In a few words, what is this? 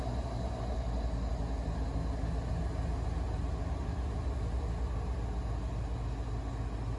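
locomotive engine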